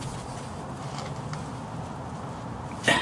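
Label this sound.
breath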